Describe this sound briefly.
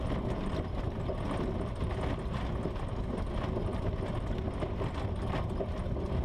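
A Spitfire's Rolls-Royce Merlin V12 engine running steadily on the ground, heard from inside the open cockpit.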